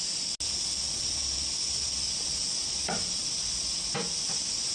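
Steady hiss of steam from a flameless self-heating cooker, its heating pack reacting with water under a pot of ramen at the boil. Two short pops come about three and four seconds in, and the sound drops out for an instant just after the start.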